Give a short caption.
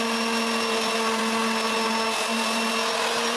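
Bort BES-450 random orbital sander running steadily on walnut wood: an even motor whine over the hiss of 80-grit sandpaper.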